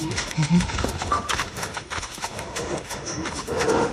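Irregular crunching footsteps on a gravel path, with faint low voices in the background.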